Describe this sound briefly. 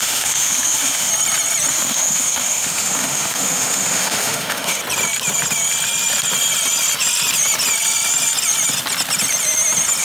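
Kids' electric ride-on motorcycle, a 6-volt BMW R1200GS replica running on a 12-volt battery, driving along: a steady, high whine from its small electric drive motor and gearbox, wavering slightly, over the rumble of its wheels rolling on pavement and grass.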